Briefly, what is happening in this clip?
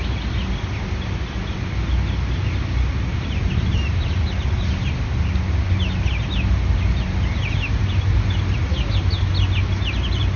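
Backyard chickens clucking and chirping quietly in short, scattered calls, over a low steady rumble.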